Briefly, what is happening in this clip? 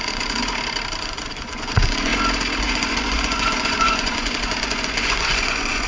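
Enduro dirt bike engine heard from the rider's helmet, running steadily along a trail.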